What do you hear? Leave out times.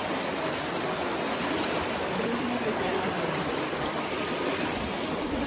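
Shallow mountain stream rushing over rocks, a steady, even rush of water.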